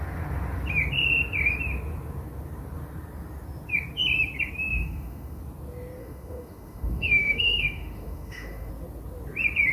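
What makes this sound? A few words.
bird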